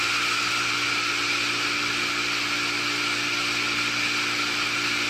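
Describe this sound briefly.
Boat motor running at a steady speed, a constant mechanical drone with a high whine, as the boat moves along the channel.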